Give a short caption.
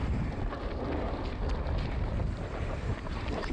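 Wind buffeting a helmet or bike-mounted camera microphone during a mountain bike descent, with scattered clicks and rattles from the bike running over the trail.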